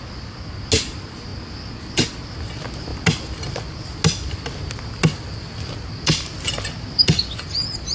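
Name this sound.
tool strikes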